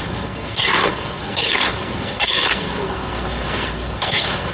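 A spatula scraping and stirring food in a pan of hot oil: five short scrapes about a second apart, with a longer pause before the last, over a steady frying sizzle.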